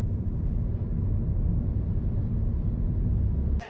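Car driving on a paved road, heard from inside the cabin as a steady low rumble of road and engine noise. Near the end the rumble cuts off abruptly and a sharp crack follows, like an air rifle shot on a firing line.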